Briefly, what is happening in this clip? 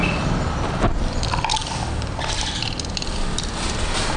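Metal clicks, knocks and scraping as the crankcase halves of a small two-stroke grass-trimmer engine are handled and fitted together.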